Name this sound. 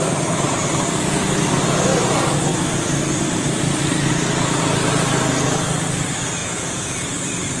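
traffic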